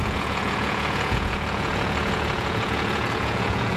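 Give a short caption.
Turbo diesel engine of a rat rod running steadily, mostly at idle.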